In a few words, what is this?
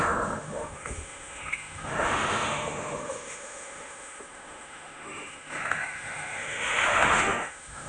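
waves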